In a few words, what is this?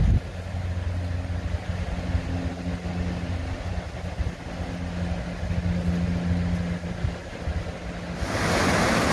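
river rapids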